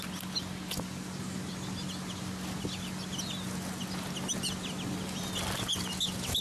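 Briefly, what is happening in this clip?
American goldfinches at the water's edge: many short, high chirps and twitters scattered throughout.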